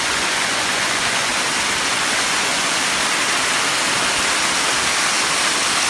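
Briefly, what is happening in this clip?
Waterfall cascading down a rock face: a steady, even rush of falling water.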